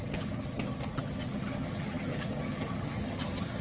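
Tractor engine running steadily while pulling a garlic planter through a field, with scattered sharp clicks and rattles from the planter's mechanism a few times a second.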